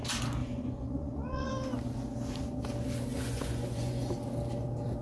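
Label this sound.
cat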